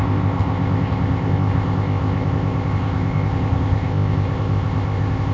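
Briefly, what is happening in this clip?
A steady low hum, unchanging throughout, with the faint gnawing of a small dog chewing a bone beneath it.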